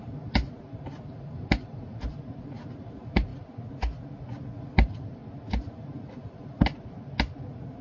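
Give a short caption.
Kitchen knife cutting cherry tomatoes in half on a bamboo cutting board.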